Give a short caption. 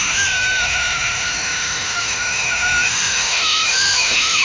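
Cordless power tool spinning a blue foam polishing pad with buffing compound against an aluminium truck wheel: a steady motor whine whose pitch wavers up and down as the pad is worked over the rim.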